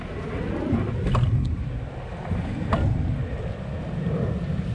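Wind buffeting the microphone as a low, uneven rumble, with two short sharp clicks about a second and a half and three seconds in.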